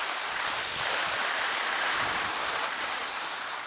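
Skis sliding over snow: a steady hiss of ski bases and edges on packed snow.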